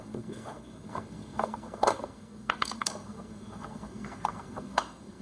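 Screwdriver turned by hand, backing small screws out of a motorcycle's lower fairing panel: irregular light clicks and ticks of the tool and screws.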